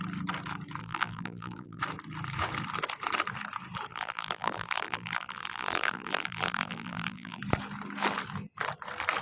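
Stiff plastic blister packaging of a toy car set being handled and pulled open by hand: a continuous dense crinkling and crackling of plastic and card, with a couple of short pauses near the end.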